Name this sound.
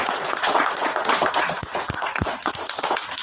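applause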